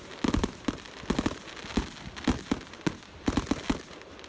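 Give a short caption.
Fireworks going off: repeated sharp bangs.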